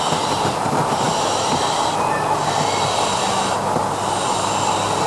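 Young barn owls in the nest giving their low rasping, hissing begging calls, one after another about every second and a half with short breaks between.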